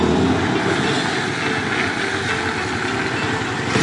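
Auto rickshaw's small engine running steadily as the rickshaw drives away, with a sudden rise in level near the end.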